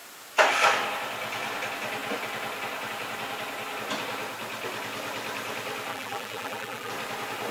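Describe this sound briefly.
Two short clicks.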